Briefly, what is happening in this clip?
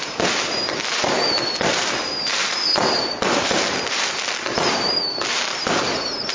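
A 100-shot 20 mm whistle-tail fireworks cake firing in rapid, near-continuous succession: a dense run of launches and bangs with a high, warbling whistle from the shells' whistle tails over them. It starts with a sudden bang just after a brief moment of quiet.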